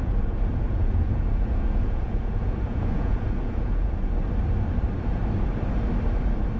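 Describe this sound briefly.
Car driving along a highway at a steady pace: a steady low rumble of road and engine noise that keeps an even level throughout.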